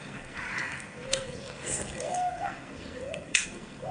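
Wet squishing and clicking of a hand squeezing a lime half into a steel plate of moong dal, with a sharp click about three and a half seconds in. A few short chirps sound over it in the second half.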